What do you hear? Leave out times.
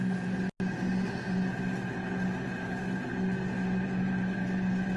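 A steady low drone that holds one pitch.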